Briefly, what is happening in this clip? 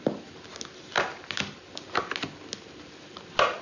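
A tarot deck being shuffled by hand, with irregular soft card slaps and clicks in short flurries.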